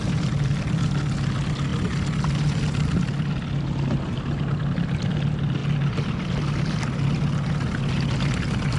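Small tiller outboard motor running steadily at trolling speed, an even low hum with water noise over it.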